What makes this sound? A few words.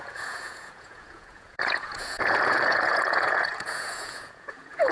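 scuba regulator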